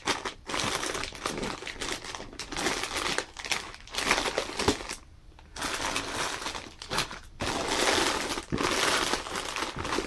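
Plastic snack-bag wrappers crinkling and rustling as a hand rummages through a cardboard box of packaged snacks, with a brief lull about halfway through.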